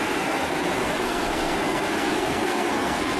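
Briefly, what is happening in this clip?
Steady rushing of flowing water from a stream or small waterfall, an even noise with no breaks.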